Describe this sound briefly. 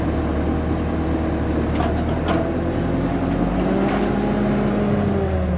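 An engine running steadily under load.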